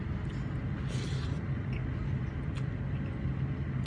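Eating at the table: a short slurp about a second in, and a few light clicks of a fork and clam shells on the plate, over a steady low background hum.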